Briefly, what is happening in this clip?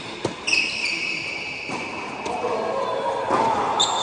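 Tennis doubles rally: several sharp racket-on-ball hits, echoing in a large indoor tennis hall. Long high ringing tones sound over the hits.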